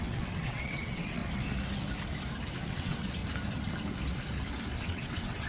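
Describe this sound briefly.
Rain dripping and pattering on wet garden foliage, many small drips over a steady low rumble.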